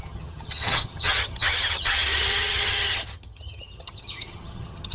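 Cordless drill driving a self-tapping screw into the steel trailer frame: a few sharp clicks, then about a second of the drill running hard with a whine over a loud grinding rattle, stopping suddenly.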